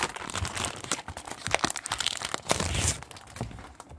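Clear plastic wrapping crinkling as it is handled and pulled off a notebook, in a run of sharp crackles that is loudest at the start and dies down near the end.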